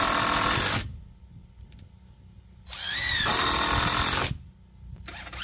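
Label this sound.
cordless drill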